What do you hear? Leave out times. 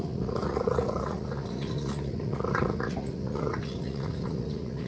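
A cat eating wet shredded food from a metal bowl.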